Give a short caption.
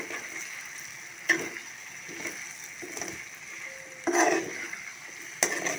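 Metal spatula scraping and knocking against a metal karahi as small diced potatoes are stirred and turned in hot oil, in irregular strokes over a steady sizzle of frying.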